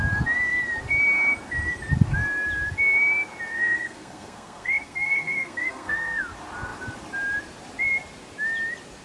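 A person whistling a slow tune: a string of clear, held notes, some gliding up or down, that stops about a second before the end.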